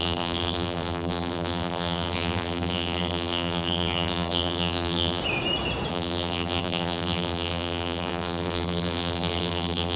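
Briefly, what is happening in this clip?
Many songbirds singing at once, their songs overlapping continuously, over a steady low background noise.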